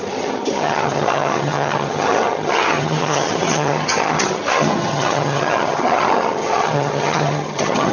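Rhythmic scraping or rasping strokes, about one a second.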